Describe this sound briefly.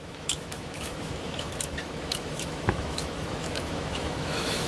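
Close-miked eating sounds: chewing of rice and fish curry, with fingers mixing rice into the gravy on the plates.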